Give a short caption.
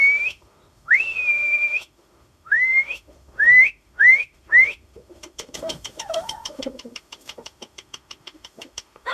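Chickens in a pen calling.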